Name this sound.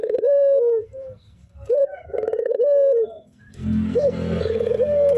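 dove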